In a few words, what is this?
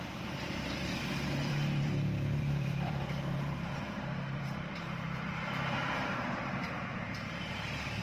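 traffic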